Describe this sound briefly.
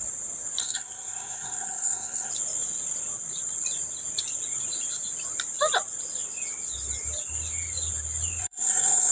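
Steady, high-pitched insect chorus buzzing without a break.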